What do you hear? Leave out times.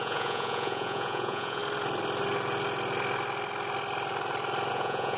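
Scroll saw running steadily, its reciprocating blade cutting a curved line through a half-inch-thick wooden blank.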